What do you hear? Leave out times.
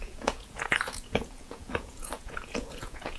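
A person biting and chewing a corn cheese financier, a small butter cake, picked up close by a clip-on microphone: many small clicks of chewing.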